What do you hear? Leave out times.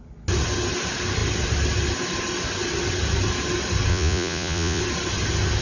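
Powder coating booth running.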